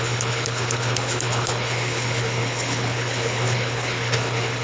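Light clicks and taps of small plastic glitter jars being handled, about six in the first two seconds with the last the sharpest, over the steady low hum of a fan.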